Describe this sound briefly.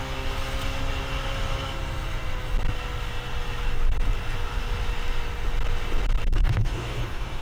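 Motor scooter being ridden, its engine note slowly rising and falling with speed under a heavy wind rumble on the microphone.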